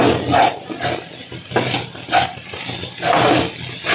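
Spatula stirring and scraping grated cauliflower and ground spices around a nonstick kadai, in a series of short, irregular strokes, the loudest scrape a little past three seconds in.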